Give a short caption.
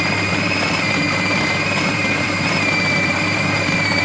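Siemens food processor motor running steadily as it grinds raw pork into a thick paste, with a whining hum.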